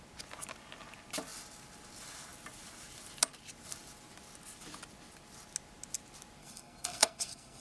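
Scattered small clicks and taps from handling a metal alligator clip, a small disc magnet and a foil coil on paper, with a sharp click near the middle and a quick cluster of clicks a little later.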